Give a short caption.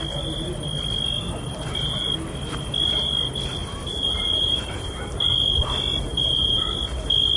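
Cricket chirping.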